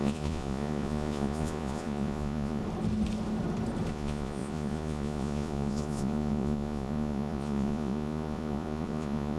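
Steady engine and road noise heard from inside a moving car's cabin, with a constant low drone.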